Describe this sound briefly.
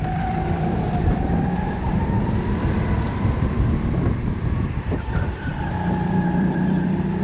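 Onboard sound of a go-kart at racing speed: its motor note rising and falling again and again as the driver accelerates out of corners and lifts off into them, over a steady rush of noise.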